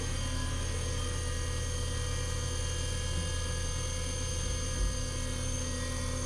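Doosan CNC vertical mill running its program: the spindle turning a 1-inch end mill at speed gives a steady multi-tone whine while the machine moves the tool toward the aluminium part. The tone changes near the end.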